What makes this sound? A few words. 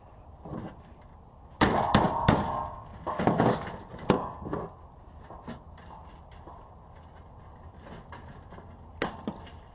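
cordless drill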